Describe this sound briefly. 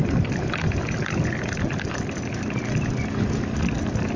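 Steady rush of wind and road noise on the phone camera of a moving motorcycle in traffic.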